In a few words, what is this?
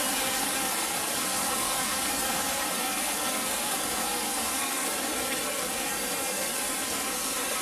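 stream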